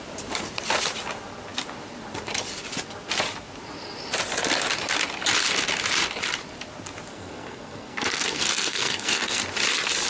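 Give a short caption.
A thin covering sheet crinkling and rustling in irregular bursts as it is handled and smoothed over painted fabric, with a clothes iron pressed and slid across it.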